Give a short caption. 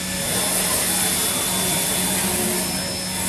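YD2513-R UV flatbed printer running: a steady whirring hiss over a constant low hum.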